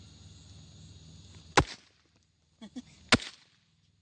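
Two sharp pops from small backyard fireworks, about a second and a half apart.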